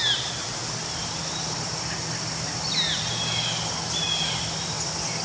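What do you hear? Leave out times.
Lakeside summer ambience: a steady high-pitched drone of insects, with short downward-sliding bird calls breaking in now and then.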